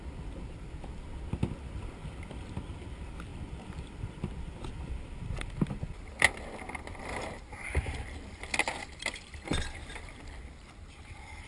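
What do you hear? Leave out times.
Kayak paddling on the water: paddle strokes splashing among a steady low rumble of water and wind on the microphone, with scattered sharp knocks and a quick run of strokes late on. The sound is muffled by a waterproof camera housing.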